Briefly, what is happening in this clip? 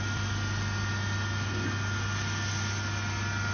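Big-bag filling machine running as it fills a ton bag with powder: a steady machine hum, with a constant low hum under a steady higher whine.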